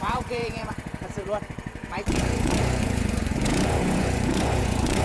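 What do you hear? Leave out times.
Takata 7.5 hp four-stroke gasoline engine with a geared, diagonal output shaft, running loudly and steadily.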